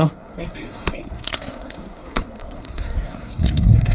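Ice-tool picks and monopoint crampon front points striking into firm ice: several sharp, scattered chops, two of them louder than the rest.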